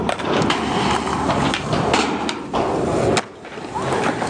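Skateboard wheels rolling on concrete, broken by several sharp clacks of the board. The loudest clack comes about three and a half seconds in; the rolling drops away and then starts again more quietly.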